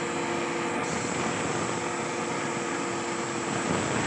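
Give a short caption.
Belt-driven wood lathe running steadily, with sandpaper held by hand against the spinning turned wooden cot leg.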